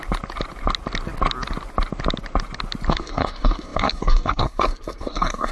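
Quick footsteps on hard ground, about two to three a second and irregular, with the camera knocking about as it is carried.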